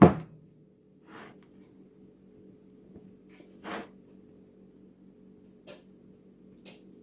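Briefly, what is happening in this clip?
Scattered light clicks and taps of pie-crust edging: a fork and fingers pressing the dough rim down onto a pie dish.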